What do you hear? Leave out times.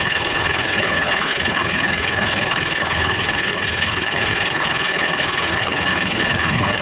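Small engine of a motorised outrigger fishing boat idling steadily and loudly close by.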